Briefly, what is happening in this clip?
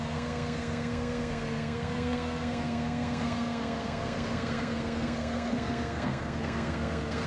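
ASV RT-120 Forestry track loader running a Fecon forestry mulching head at full speed, a steady loud engine and drum whine.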